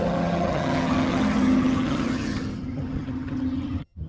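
BMW E36 rally car's engine pulling hard through a sandy corner, its note climbing steadily for about four seconds over the hiss of tyres throwing sand. The sound breaks off for an instant near the end and comes back quieter.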